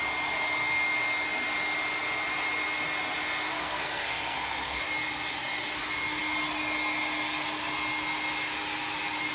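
Handheld blow dryer running steadily, blowing air over a wet dog's coat, a rush of air with a steady motor whine.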